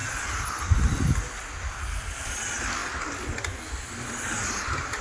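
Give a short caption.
Electric RC touring cars with 13.5-turn brushless motors whirring around the track, the whine rising and falling in pitch as they pass. Wind gusts rumble on the microphone now and then.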